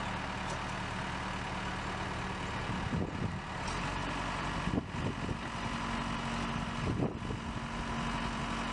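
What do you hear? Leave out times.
Case 580L backhoe's four-cylinder diesel engine running steadily.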